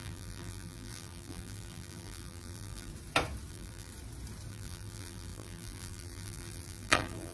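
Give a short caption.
Scrambled eggs with bacon and cheese frying in a nonstick pan, stirred and scraped with a silicone spatula.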